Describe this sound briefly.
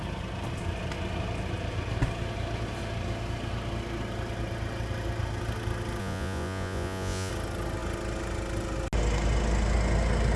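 Case Ingersoll 224 garden tractor's engine running steadily under load while its front-mounted snowblower throws snow, heard through a house window.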